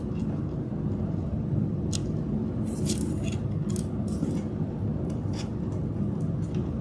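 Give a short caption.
Small plastic pony beads clicking against each other, scattered light ticks, as cord is threaded through them and the beadwork is handled, over a steady low hum.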